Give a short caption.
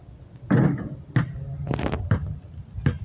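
A basketball being dribbled on a concrete driveway.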